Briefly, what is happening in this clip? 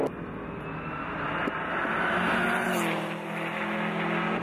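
Rally cars under hard acceleration, engines revving up and dropping back as they shift up through the gears, over and over, with cars passing close by.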